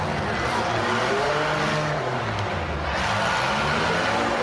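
Engines of several small demolition derby cars running and revving loudly, their pitch rising and falling over one another.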